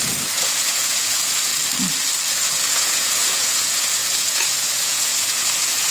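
Sliced onion, carrot and mushroom sizzling steadily in oil in a wok, with one faint click about four and a half seconds in.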